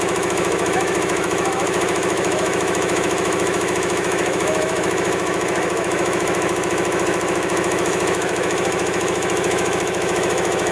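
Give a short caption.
High-pressure air-cooled piston air compressor running steadily, with a fast, even pulsing from its pistons.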